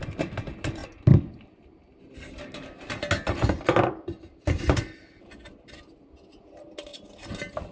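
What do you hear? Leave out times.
Metal dryer parts and hand tools clinking and clattering as they are handled, in irregular knocks and clicks.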